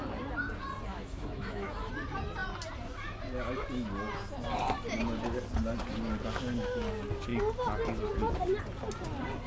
Outdoor Cafe, Croft Castle, Leominster, UK - Cafe
Voices in the courtyard near the outdoor cafe at this National Trust property in the Herefordshire countryside. MixPre 3 with 2 x Rode NT5s.
14 May 2019, ~13:00